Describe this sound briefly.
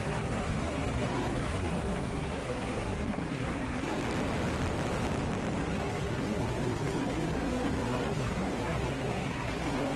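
Car driving at road speed: a steady rumble of engine, tyres and wind.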